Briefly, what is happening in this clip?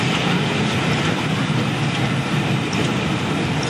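Steady rush of a moving train heard from an open carriage window: wind on the microphone over the running noise of the coaches on the track.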